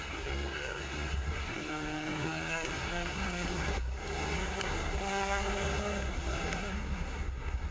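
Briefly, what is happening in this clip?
Car engine accelerating, rising steadily in pitch.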